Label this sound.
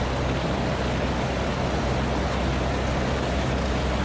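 river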